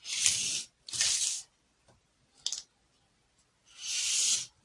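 A felt-tip marker scratching along a pattern ruler on drafting paper, in about five separate strokes of half a second to a second each.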